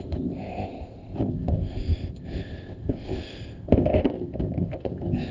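Steady low rush of a small boat drifting on open water, with scattered clicks, knocks and scuffles as fishing tackle is rummaged through in a plastic tube caddy.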